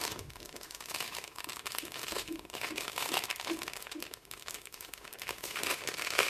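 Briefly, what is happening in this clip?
Plastic foil wrapper crinkling and tearing as it is cut and pulled open by hand.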